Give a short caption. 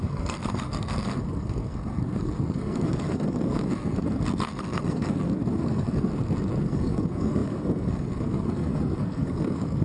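Strong wind buffeting the microphone of a handlebar-mounted GoPro Hero 2 on a moving bicycle, with tyre and road rumble: a loud, steady low rumble. A handful of brief rattles break through as the bike rolls over the cracked path.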